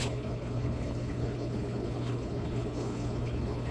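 Steady low hum under an even background hiss, with a brief rustle right at the start.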